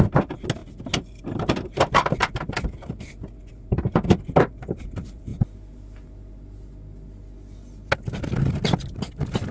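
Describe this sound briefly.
Handling noise of 3D-printed plastic filter tubes being fitted together and dressed in pantyhose: irregular knocks, taps and scrapes of plastic against plastic and a stone countertop.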